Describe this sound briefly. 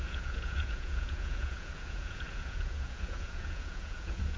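A boat motor running steadily at trolling speed, with a steady high whine over a heavy low rumble of wind buffeting the microphone.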